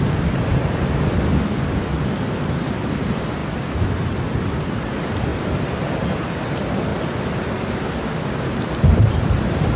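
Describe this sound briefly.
Heavy rain falling steadily, with thunder.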